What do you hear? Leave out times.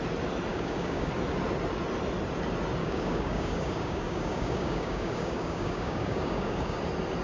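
New York City subway train running past the platform.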